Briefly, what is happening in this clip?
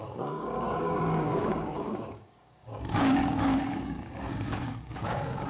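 Lions roaring, a lioness among them: a run of loud, deep roars.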